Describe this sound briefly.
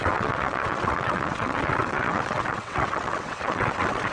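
Wind buffeting the microphone held out of a moving passenger train, over the steady running noise of the coaches on the rails. The sound is a loud, rough rush that swells and dips unevenly, with no distinct tones or knocks.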